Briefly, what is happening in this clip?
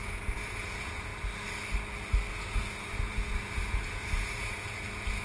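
Fast rescue boat's engine running steadily at speed, with the hiss of spray along the hull and wind buffeting the microphone in irregular low thumps.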